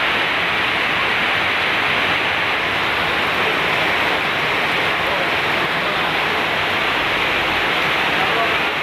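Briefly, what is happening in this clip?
Heavy rain pouring down in a steady, loud hiss.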